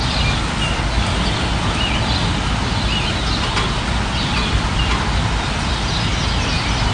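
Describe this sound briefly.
Many small birds chirping over a steady hiss of gentle rain.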